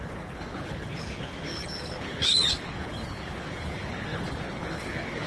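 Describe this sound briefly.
Gulls calling over a lake.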